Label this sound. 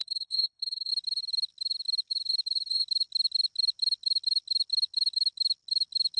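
cricket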